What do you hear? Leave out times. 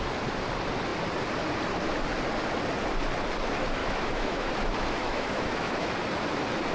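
Waterfall pouring steadily: an even, dense rush of falling water.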